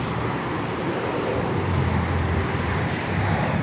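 Steady outdoor street background with a low hum of distant traffic, no distinct events.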